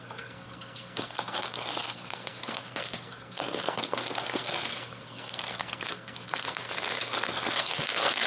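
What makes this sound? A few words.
packaging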